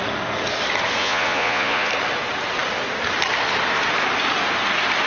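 Ice hockey rink ambience during play: a steady wash of echoing noise with a few sharp clacks, the clearest about three and a half seconds in.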